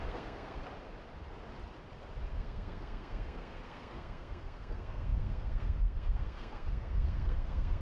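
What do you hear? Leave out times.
Sea waves washing and splashing against concrete tetrapods.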